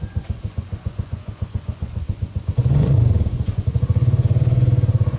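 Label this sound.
engine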